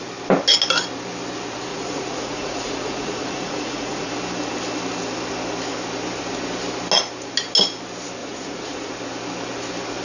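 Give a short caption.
A metal spoon clinking against a relish jar and plate as relish is scooped out and spooned onto food.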